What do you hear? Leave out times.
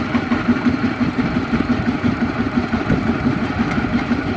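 Walking tractor's single-cylinder engine running with a rapid, even chugging.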